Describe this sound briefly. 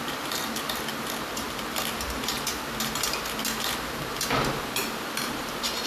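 Cutlery clinking and scraping on a plate during a meal, with scattered light taps over a steady low background hum.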